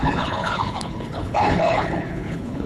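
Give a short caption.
Animal sounds at a low level.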